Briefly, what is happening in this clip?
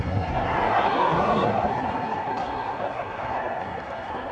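A handball bouncing on an indoor court amid players' and spectators' voices and shouts in the sports hall.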